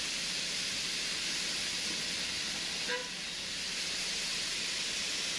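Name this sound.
car horn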